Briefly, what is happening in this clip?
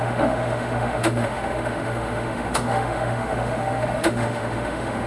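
LCD separation machine running steadily with a hum.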